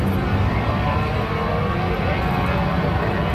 Donington Park Circuit, Derby, United Kingdom - British Motorcycle Grand Prix 2004 ... free practice ...
British Motorcycle Grand Prix 2004 ... free practice ... part one ... one point stereo mic to minidisk ...
24 July 2004